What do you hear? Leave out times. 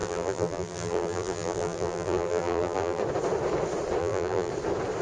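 Steady wind buffeting the microphone over the rush and slap of choppy water, with a few stronger gusts or splashes flaring up briefly.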